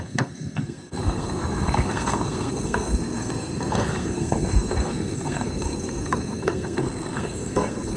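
Plastic spoon stirring stew in a metal cooking pot, with light clicks and scrapes of the spoon against the pot. From about a second in, a steady rushing noise comes up underneath.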